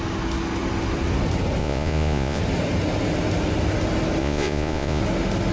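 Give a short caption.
Hino AK8 bus's diesel engine running on the road.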